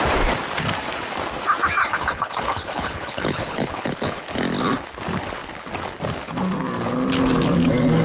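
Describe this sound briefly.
Animal calls.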